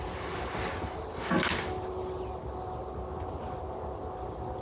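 A short cluster of sharp clicks about one and a half seconds in, from the Ruger Super Redhawk .44 Magnum revolver being handled as it is raised to aim, over quiet background. No shot is fired.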